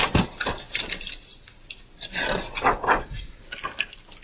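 Hardcover picture book being handled and its pages turned: a few short knocks and paper rustles.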